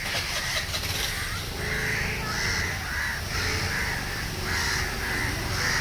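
Crows cawing in a rapid repeated series from about one and a half seconds in, over a steady low rumble and the wash of small waves on the beach.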